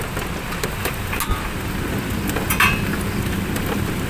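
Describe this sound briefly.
Scattered clinks and knocks of small metal cookware being handled on a portable butane camping stove.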